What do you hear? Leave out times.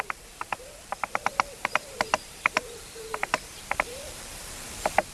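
Juvenile great spotted woodpecker knocking its bill against a nest camera's lens.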